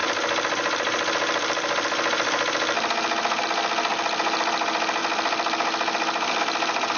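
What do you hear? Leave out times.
Wilesco D28 toy steam engine running fast and steadily on live steam, a rapid even clatter with steam hiss.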